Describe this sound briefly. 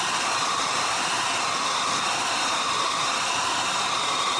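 Handheld hair dryer running steadily, an even rush of blowing air with a faint high whine, drying wet enamel paint on glass.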